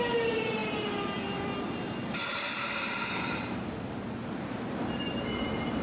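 Sotetsu 8000 series train braking into a station: the Hitachi IGBT VVVF inverter and traction motors whine in several tones that fall in pitch as the train slows. About two seconds in, a loud hiss of compressed air lasts about a second as the train comes to a halt, then only a low rumble remains.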